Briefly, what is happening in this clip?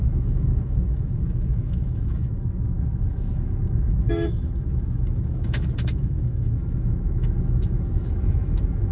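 Steady low rumble of a car driving, heard from inside the cabin.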